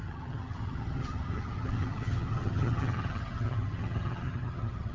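A small motor vehicle's engine running close by with a steady low hum, growing louder to a peak about three seconds in and then easing off.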